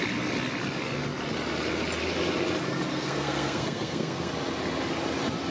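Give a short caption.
Diesel engines of large farm tractors droning steadily as the tractors drive past one after another.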